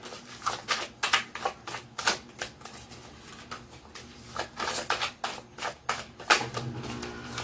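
A tarot deck being shuffled by hand: a quick, irregular run of papery card flicks and slaps. A faint low hum comes in near the end.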